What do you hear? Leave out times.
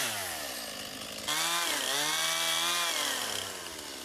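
Chainsaw cutting through a felled tree trunk, its engine note sagging as the chain bites into the wood and climbing again. There are two stretches of cutting.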